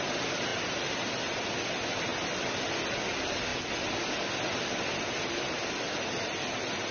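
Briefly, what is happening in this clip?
Heavy rain pouring steadily: a dense, even hiss.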